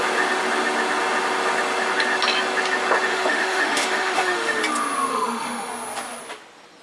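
Wood lathe running while a gouge cuts a thin spindle tip, with a few sharp cracks about two and a half seconds in as the tip breaks off. Then the motor's whine falls in pitch as the lathe spins down, dying away shortly before the end.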